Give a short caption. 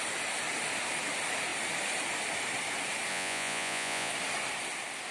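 A swollen, muddy river in spate rushing past.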